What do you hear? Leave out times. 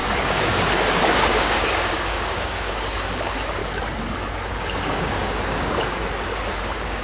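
Small waves lapping and washing up a sandy beach in a continuous hiss of surf, swelling and easing as each wave breaks and runs up the sand.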